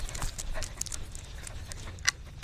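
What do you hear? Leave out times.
A dog moving about, with scattered sharp clicks and taps and a steady low rumble underneath.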